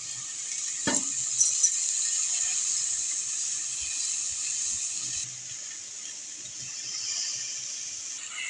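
Sugar and dry spices tipped into a steel pot of raw mango pieces on the stove: a steady hiss of pouring. There is one knock about a second in, then a few light clinks, and the hiss dies down about five and a half seconds in.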